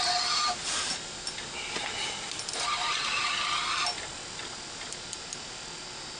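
Spinning reel on a bent jigging rod, working against a hooked lake trout. It gives two stretches of clicking and whirring in the first four seconds, then a few faint ticks.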